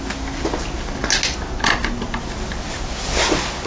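A few quiet clicks and scrapes of hard plastic as hands fit and turn a Quad Lock wireless charging head on its handlebar mount.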